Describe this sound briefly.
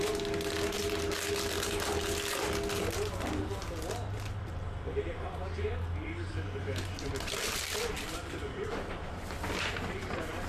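Foil trading-card packs being torn open and crinkled, in scattered bursts of crinkling and tearing, with cards shuffled in hand.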